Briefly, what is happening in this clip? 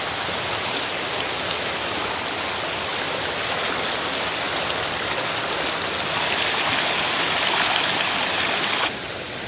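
Rain-swollen, muddy creek rushing over rocks in a steady, noisy flow.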